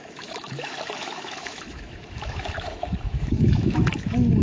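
Water sloshing and gurgling out of a bamboo-tube eel trap as it is lifted from shallow water, getting much louder and fuller about three seconds in.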